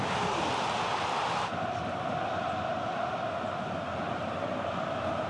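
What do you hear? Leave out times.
Steady stadium ambience from a football broadcast, an even rushing noise.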